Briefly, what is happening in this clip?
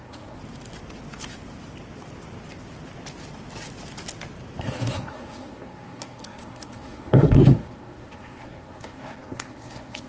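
Hands handling jute strips.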